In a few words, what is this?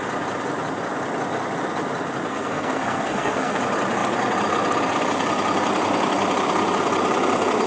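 truck engine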